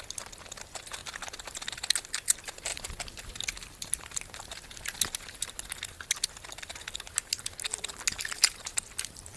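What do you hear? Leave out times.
Close-miked eating sounds: wet chewing and lip smacking with many small clicks and crackles as whole spiced chicken is torn apart by hand.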